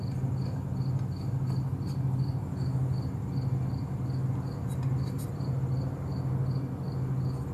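Cricket chirping steadily, about three short high chirps a second, over a low steady hum, with a few faint clicks.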